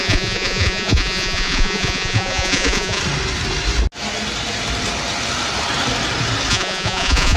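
HO scale GP40-2R model locomotive and cars running on plastic-roadbed sectional track, a steady whirring hiss of motor and wheels. A few low bumps and a short sudden break about four seconds in.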